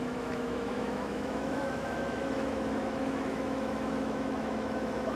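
Crane engine running steadily under load while hoisting a race boat, its pitch stepping up a little about half a second in and then holding.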